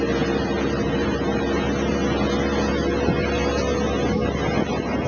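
Motorboat engine running steadily with the boat under way, a hum of several steady tones over a rushing wash of wind noise on the microphone.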